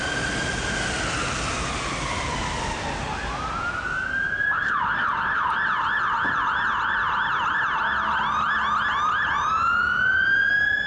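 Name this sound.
siren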